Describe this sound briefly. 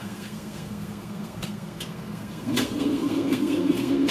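A metal ladle clanking and scraping against a steel wok as fried rice is stir-fried and tossed over a wok burner, with a steady low roar underneath.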